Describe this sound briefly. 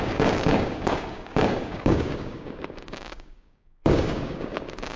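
Aerial firework shells bursting one after another in a display: sharp bangs, often several in quick succession, each trailing off before the next.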